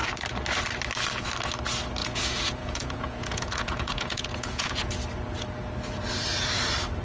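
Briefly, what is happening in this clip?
Paper and plastic packaging rustling and crinkling as a journal kit is handled and unpacked: many quick, close rustles and light taps.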